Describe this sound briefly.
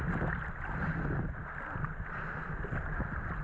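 Strong wind buffeting the action camera's microphone, mixed with water rushing and splashing around the kiteboard on choppy water.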